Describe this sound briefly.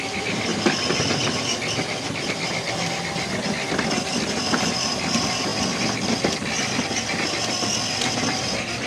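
Battery-powered ride-on toy car running, its electric drive motors whining steadily and its plastic wheels grinding over rough concrete.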